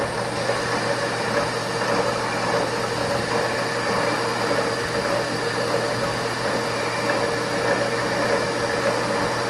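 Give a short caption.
Milling machine spindle running steadily, turning an insert boring bar down through the cylinder bore on its final finishing plunge: an even machine hum with no change in pitch.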